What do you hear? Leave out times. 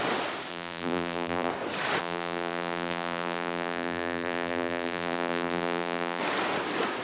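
Ocean waves washing in.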